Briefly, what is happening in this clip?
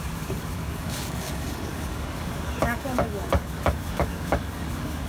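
Cleaver chopping roasted meat on a wooden chopping board.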